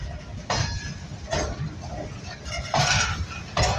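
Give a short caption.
Indian Railways goods train rolling slowly past.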